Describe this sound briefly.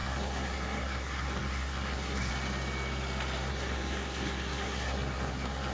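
Kioti DK45SE tractor's diesel engine running steadily at working speed while it pulls a rotary cutter (bush hog) through brush, with a few faint cracks now and then.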